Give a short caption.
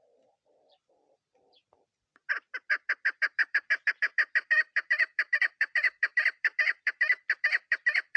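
Female chukar partridge calling.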